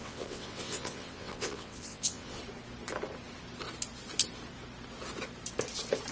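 Loose coins clinking as they are handled and put into a small pouch: scattered light metallic clicks, a few sharper ones, with soft rustling of the bag.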